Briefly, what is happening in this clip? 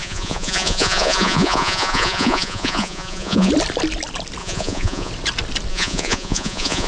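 A hooked trout thrashing at the surface of the lake close to the bank as it is played in: a run of irregular splashes and sloshes of water.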